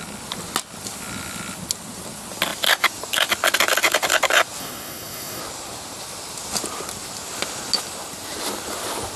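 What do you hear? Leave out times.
Pressure flaking a small flint drill bit: sharp clicks as tiny flakes snap off the stone under a hand-held flaker.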